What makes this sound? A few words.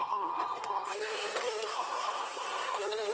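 RC truck motor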